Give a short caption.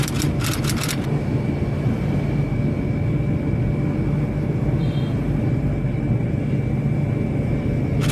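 A steady low mechanical hum.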